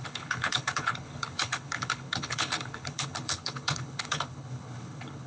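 Typing on a computer keyboard: a quick, uneven run of key clicks that stops about four seconds in, leaving only a faint low hum before the sound cuts off.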